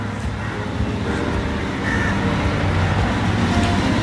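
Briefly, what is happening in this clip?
Road traffic: a motor vehicle passing.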